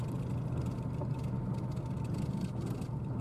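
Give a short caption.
Pickup truck driving on a dirt road, heard from inside the cab: a steady engine drone with road noise.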